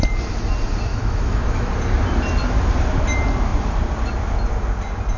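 A few short, faint high ringing tones at scattered moments, like small chimes, over a steady low rumble.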